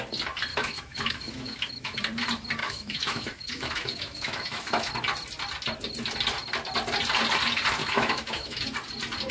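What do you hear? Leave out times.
Banana fritters deep-frying in a wok of hot oil: a busy crackling sizzle with the occasional knock of a spatula on the wok.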